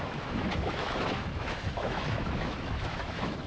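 Wind buffeting the microphone over choppy sea around a small boat, a steady rushing noise with a heavy low rumble that swells and eases in irregular gusts.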